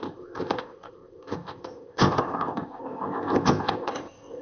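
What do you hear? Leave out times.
LEGO pinball machine in play: plastic flippers snapping and the ball knocking and rattling around the brick playfield, in rapid, irregular clatters with short pauses between.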